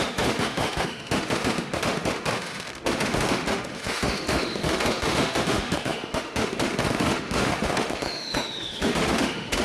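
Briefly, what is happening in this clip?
Mascletà-style firecracker display: dense, rapid strings of firecracker bangs crackling almost without a break.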